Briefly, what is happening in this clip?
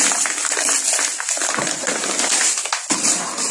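Dry sand-cement dirt crushed and crumbled by hand, a gritty crackling in repeated strokes.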